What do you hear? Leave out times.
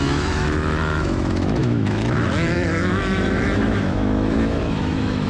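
Motocross bike engine heard close up from the rider's helmet camera, revving hard and easing off again and again as it races through the turns and bumps.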